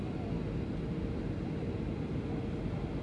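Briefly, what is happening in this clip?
Steady cabin noise inside a Boeing 737 on approach: an even roar of jet engines and airflow with a constant two-tone hum, and a few faint clicks.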